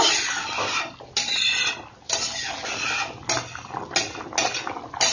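A ladle stirring and scraping in a kadai of boiling curry gravy: a string of about seven irregular scrapes and clinks against the pan.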